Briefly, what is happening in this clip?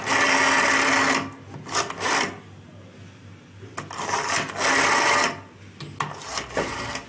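A rotary telephone dial whirring back after being turned, two longer runs and a few short ones as a number is dialled.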